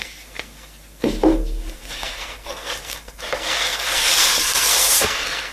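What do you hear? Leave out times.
Cardboard record sleeve and glossy printed insert being slid and rubbed against each other and the wooden tabletop, with two longer stretches of rustling. A few sharp knocks come through.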